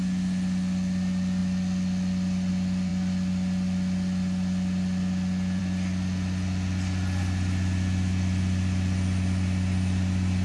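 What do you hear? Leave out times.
Railway breakdown crane's diesel engine running steadily under load as it hoists a wagon wheelset.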